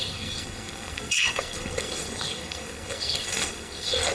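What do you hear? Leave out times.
Cockatiels pecking wheat grains from a china saucer: quiet, irregular beak clicks on the grain and plate, with two sharper, louder taps.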